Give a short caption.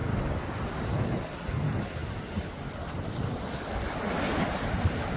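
Small sea waves washing over and draining off rocks along the shore.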